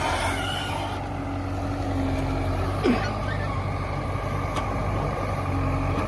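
Backhoe loader's diesel engine running steadily under load as the backhoe arm digs and swings a bucket of soil, with a brief knock about two and a half seconds in.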